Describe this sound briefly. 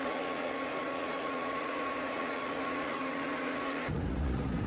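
Handheld hair dryer running: a steady rush of air with a steady whine from the motor.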